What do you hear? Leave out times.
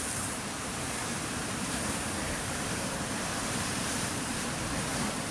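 Heavy sea surf breaking over a rocky lava shoreline: a loud, steady rush of churning, foaming water.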